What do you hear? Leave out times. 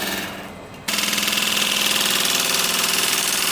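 Wood lathe running while a turning gouge cuts a spinning willow bowl blank, shaping its base and tenon: a steady motor hum under the hiss and rasp of the tool peeling shavings.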